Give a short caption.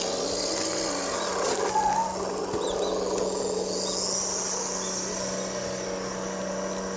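Electric motor and gearbox of an HG P402 radio-controlled crawler truck whining, rising and falling in pitch as the throttle is worked.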